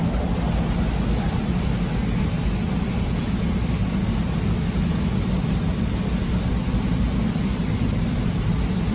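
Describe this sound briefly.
Steady running noise of a CTA 5000-series rapid-transit car heard from inside the car: a constant low rumble of wheels on rails and traction motors as the train travels between stations.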